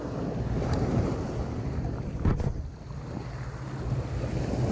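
Surf breaking and washing over a rocky shoreline, with wind rumbling on the microphone; the wash eases about three seconds in and swells again. A couple of short clicks sound about one and two and a half seconds in.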